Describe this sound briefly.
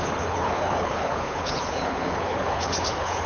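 Small songbirds giving high, thin calls.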